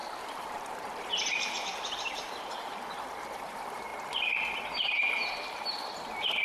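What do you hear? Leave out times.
Birdsong of short repeated chirps over a steady rushing background.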